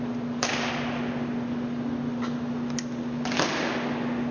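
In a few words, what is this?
drill team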